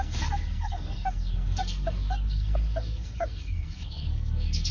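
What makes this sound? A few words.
dog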